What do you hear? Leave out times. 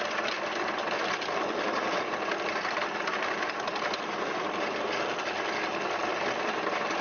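Cheap benchtop drill press running steadily while a fine drill bit bores all the way through a wooden board, the motor's drone mixed with the chatter of the bit cutting wood.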